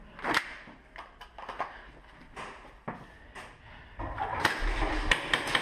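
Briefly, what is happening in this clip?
Irregular sharp knocks and clicks from a player moving and handling gear.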